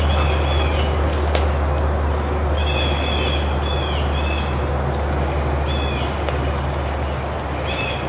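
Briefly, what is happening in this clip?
Steady high-pitched drone of a late-summer woodland insect chorus of crickets.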